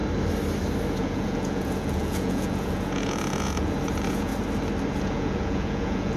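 Steady low rumbling background noise. About two and a half seconds in comes a short scraping rustle as a knife slices through a peeled salted egg on a plate, handled with a plastic glove.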